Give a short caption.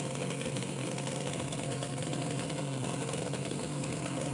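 Yamaha Jupiter Z underbone drag bike, its single-cylinder four-stroke engine bored up to 200cc, running loud through an aftermarket racing exhaust.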